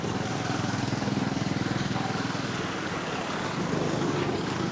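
An engine running steadily, a low rumble made of fast, even pulses.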